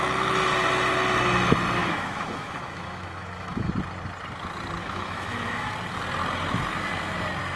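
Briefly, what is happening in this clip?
Kubota M6040SU tractor's four-cylinder diesel engine running steadily under load while pulling a disc plough through the field.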